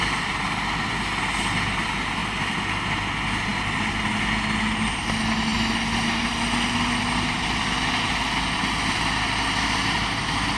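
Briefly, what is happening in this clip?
Air-ambulance helicopter running on the ground: its turboshaft engine and turning rotor make a steady, continuous noise.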